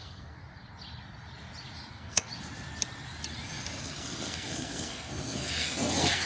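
Traxxas X-Maxx 8S RC monster truck running across grass, its brushless electric motor and drivetrain heard at a distance and growing louder toward the end. Two sharp clicks come about two and two and a half seconds in.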